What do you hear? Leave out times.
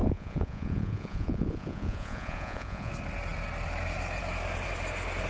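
Truck engine running steadily while a light truck is loaded onto a flatbed trailer.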